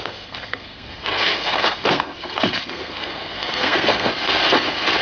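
Cloth rustling and a few soft knocks as a bundle wrapped in fabric is set down on a coffee table and unwrapped.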